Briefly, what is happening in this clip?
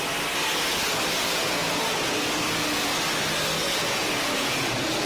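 Dirt modified race cars' engines running at full throttle as they pass, loud and steady, with engine notes rising and falling as cars go by.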